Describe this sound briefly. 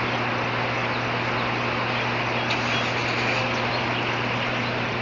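Steady outdoor background noise from an osprey nest camera's microphone: an even hiss with a low, constant hum.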